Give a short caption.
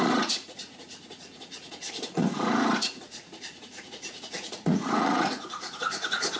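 Solo human beatboxing. It opens sparse and slow, with a few separate mouth sounds.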